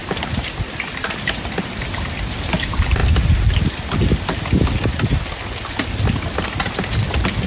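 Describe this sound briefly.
Steady rain falling, a dense patter of drops.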